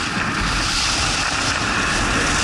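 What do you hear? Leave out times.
Wind buffeting the camera microphone, with the hiss and scrape of edges carving groomed snow on a downhill run.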